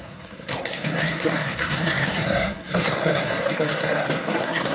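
Water pouring from a tilted metal bowl into a container, a steady splashing pour that starts under a second in, breaks off briefly about halfway and then goes on.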